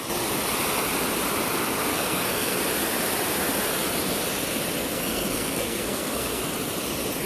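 Shallow river water rushing steadily over a rocky step and between stepping stones: a constant, even roar of white water.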